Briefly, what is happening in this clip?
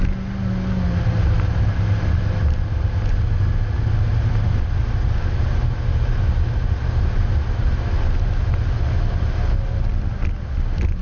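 Diesel engine of a heavy earthmoving machine running loud and steady as it pushes through a stockpile, its pitch rising and falling a little with the load, with some wind on the microphone.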